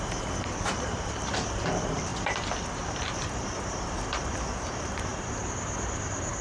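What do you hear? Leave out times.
Crickets chirping in a steady high-pitched trill, with a few scattered light clicks and taps.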